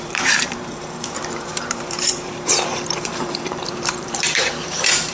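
A fork clicks against a plate twice, then a man chews a mouthful of eggs and oatmeal, with wet mouth clicks and smacks.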